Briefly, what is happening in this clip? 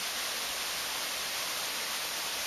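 Man-made waterfall cascading over large boulders.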